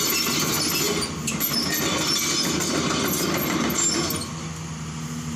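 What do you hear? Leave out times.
Doosan hydraulic excavator's diesel engine running steadily as the boom and bucket are worked.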